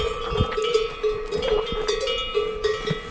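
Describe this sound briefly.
Bell on a brass prayer wheel ringing over and over as the wheel is turned, struck many times in a row.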